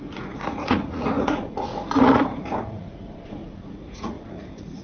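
Scattered light knocks and clicks of handling on a workbench, the loudest about two seconds in, then quieter.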